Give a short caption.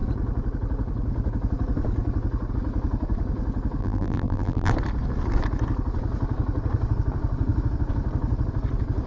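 Dual-sport motorcycle engine running steadily as the bike rides a rocky dirt trail, heard close up. A few sharp knocks and clatters come through.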